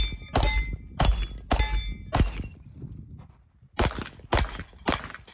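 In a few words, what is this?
gunfire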